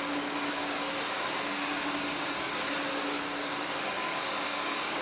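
Narwal S10 Pro cordless wet-dry vacuum mop running steadily: an even suction rush with a steady motor hum under it.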